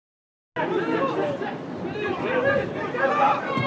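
Dead silence for under a second, then several voices starting at once, shouting and talking over one another: players and onlookers at an amateur football match.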